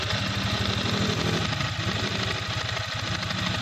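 Yamaha Sniper 155's liquid-cooled single-cylinder engine idling steadily with an even, rapid pulse, running while its cooling system is filled with coolant.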